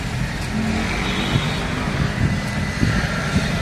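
Car climate-control blower fan running at a raised speed, a steady rush of air from the dashboard vents.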